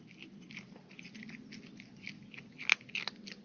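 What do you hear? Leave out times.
A cat chewing dry kibble.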